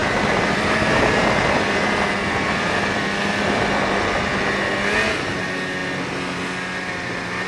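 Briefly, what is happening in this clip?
Snowmobile engine running under way, its pitch rising and falling with the throttle over a steady rush of noise.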